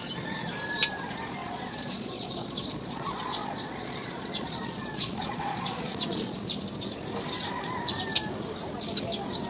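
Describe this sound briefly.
Chickens clucking and calling in short scattered calls over a steady high hiss.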